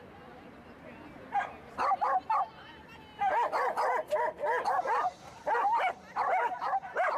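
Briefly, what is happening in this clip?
A dog barking and yipping in short, repeated bursts while it runs an agility course.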